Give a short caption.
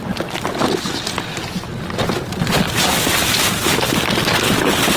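A thin plastic bag lining a cardboard box rustles and crinkles irregularly as hands dig through the clothes packed inside.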